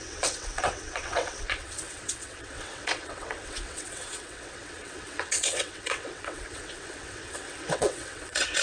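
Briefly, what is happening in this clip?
Hands working inside a motorcycle saddlebag, fitting small screws and mounting hardware: scattered clicks, taps and rustles of the bag's material, coming in short flurries.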